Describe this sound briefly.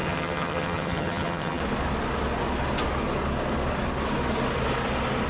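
Volvo VNL860 semi tractor's diesel engine idling steadily.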